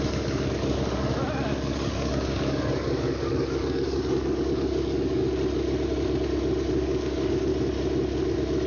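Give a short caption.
A 3.0-litre four-cylinder marine inboard engine running steadily on a stand, with its starter motor still engaged. It runs well.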